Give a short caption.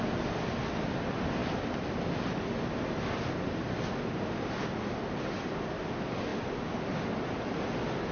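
Steady rushing noise of ocean surf and wind.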